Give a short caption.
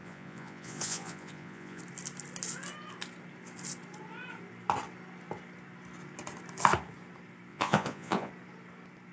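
Kitchen knife chopping tomato and onion on a wooden cutting board.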